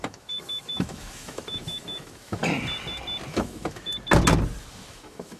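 Car's door-open warning chime beeping in quick groups of three, about once a second, over rustling and thumps as two people climb into the front seats. A car door shuts about four seconds in, the loudest sound, and the chime stops.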